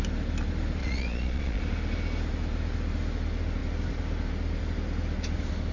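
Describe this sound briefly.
A 2021 Chevrolet Corvette Stingray's 6.2-litre V8 idling steadily, heard from the driver's seat.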